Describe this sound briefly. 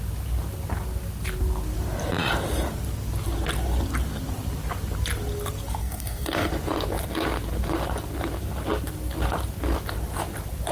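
Chewing with loud, sharp crunches of crispy fried spicy macaroni being bitten.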